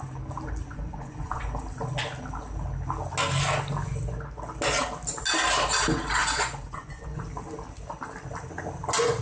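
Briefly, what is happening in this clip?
Metal spatula scraping and clinking against the side and bottom of a metal cooking pot while stirring a fish-head curry. The sound comes as irregular scrapes and sharp knocks.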